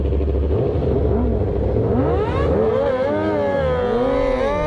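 Inline-four sportbike engines, a Kawasaki ZX-10R among them, running at speed: a steady engine note at first, then from about two seconds in several engine notes rising and falling as the bikes rev and shift. Low wind rumble on the microphone near the start.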